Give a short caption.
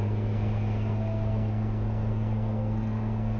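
Roof-mounted light bar on a Jeep Wrangler TJ humming and whistling in the wind at road speed, heard inside the cabin over road noise: a steady low hum with a fainter high whistle.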